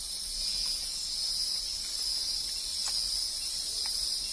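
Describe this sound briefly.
Insect chorus.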